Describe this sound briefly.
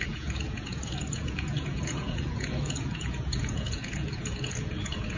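Espresso dripping and trickling in thin streams from a hand-pressed manual espresso maker into a glass of milk, faint, with small scattered ticks.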